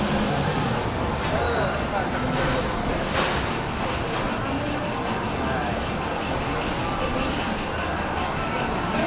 ameyoko street, ueno station, tokyo - fish market, under JR railway tracks
late evening, small fish restaurants, roaring trains